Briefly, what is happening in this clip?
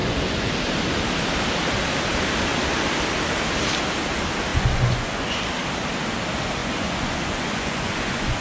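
Steady rushing of a nearby waterfall, an even roar of falling water.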